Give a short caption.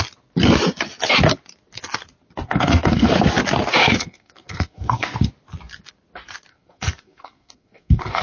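A 2020 Panini Select football hobby box being torn open by hand: cardboard ripping and flaps scraping in irregular bursts with short pauses.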